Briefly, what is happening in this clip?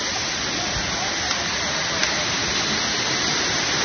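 Steady rushing of a mountain stream and waterfall, an even hiss.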